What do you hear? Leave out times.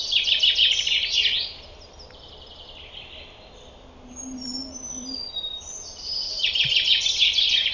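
Several songbirds singing, with short high chirps throughout.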